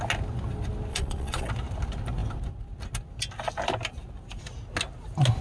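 Plastic wiring-harness connectors and loose cables clicking and rattling as they are handled, a dozen or so irregular sharp clicks over a low steady rumble.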